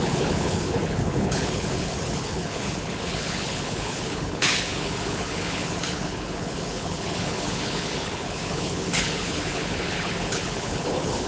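HSG TL660S heavy-duty tube laser cutter running with a large steel tube clamped in its chucks: a steady machine hum with a hiss over it, broken by a few sharp clicks, the loudest about four and a half seconds in. A louder low rumble sets in near the end.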